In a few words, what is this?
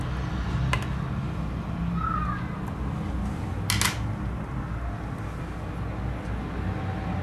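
tweezers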